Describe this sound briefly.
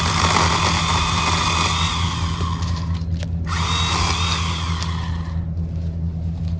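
Ryobi electric pole saw running as it cuts into a small branch.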